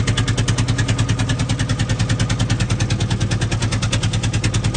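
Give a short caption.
A fishing boat's engine running steadily, with a rapid, even beat of pulses.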